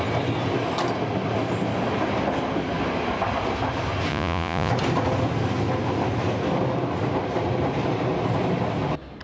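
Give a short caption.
Ganz-MÁVAG diesel multiple unit running, heard from inside the carriage.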